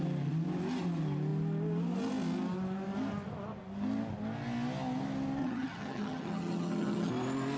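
Honda Civic hatchback rally car's engine revving hard as it accelerates out of a corner. The pitch climbs and drops back several times as it changes gear.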